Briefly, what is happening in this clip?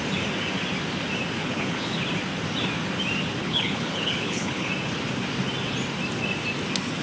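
Outdoor ambience.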